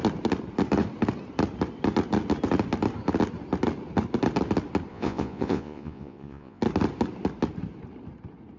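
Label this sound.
fireworks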